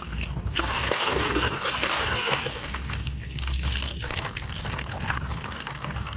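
Water splashing as a mesh hand net is swept through shallow muddy water and lifted, then trickling and dripping as it drains through the mesh. The loudest splash comes about a second in.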